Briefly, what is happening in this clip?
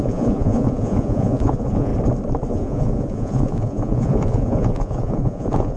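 Wind rumbling on an action camera's microphone while a mountain bike rolls over a dirt and gravel track, with the tyres' rumble and small rattles and knocks from the bike.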